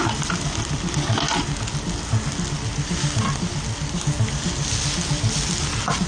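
Skewered chicken hearts sizzling quietly over hot charcoal in a mangal, with a few sharp clicks and pops scattered through.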